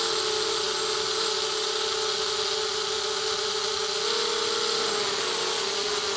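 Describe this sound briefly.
Mini FPV quadcopter in flight, heard from on board: its four ZTW Black Widow brushless motors spinning 5-inch HQProp propellers give a steady high-pitched buzzing whine that wavers with the throttle.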